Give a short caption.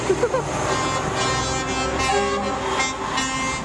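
Lorries driving past one after another with their air horns sounding almost continuously, several horns of different pitches overlapping and changing, over the low running of diesel engines.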